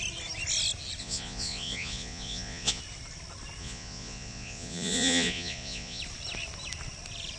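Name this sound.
calls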